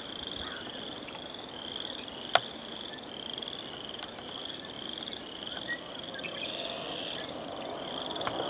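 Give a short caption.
A chorus of frogs calling from a pond.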